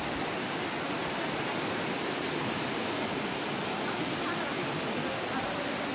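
Steady rush of a waterfall, water cascading over rock ledges into a pool below.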